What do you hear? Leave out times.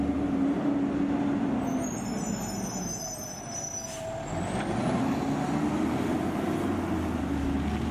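Heil CP Python automated side-loader garbage truck's diesel engine revving up and down as it drives in and slows.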